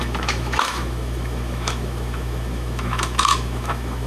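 Scattered clicks and light knocks, with one sharp click about a second in, as the acrylic thread carriage of a homemade fishing rod wrapper is handled and slid along its metal track, over a steady low hum.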